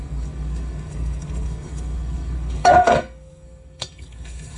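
Dry flour mixture being tipped and scraped out of an enamelware bowl into wet batter, with soft scraping and light taps, then one loud, ringing clank of enamelware about three seconds in.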